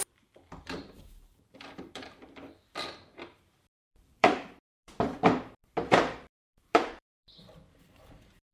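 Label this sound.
lathe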